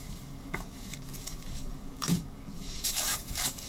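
Trading card and rigid plastic card holder handled in gloved hands. There are a few light clicks, one sharp plastic clack a little past two seconds in, then a short scraping slide.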